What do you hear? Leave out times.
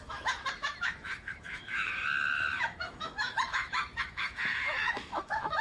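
Chickens clucking and squawking in several drawn-out calls, over many quick short clicks and scuffles.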